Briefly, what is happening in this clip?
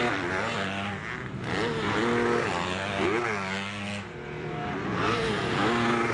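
Several motocross bikes' engines revving hard on a dirt track, overlapping, their pitch repeatedly climbing and dropping as the riders accelerate, shift and back off.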